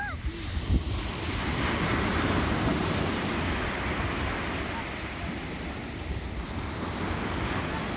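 Ocean surf breaking and washing up the beach, a steady rushing wash of water, with wind buffeting the microphone and a brief thump about half a second in.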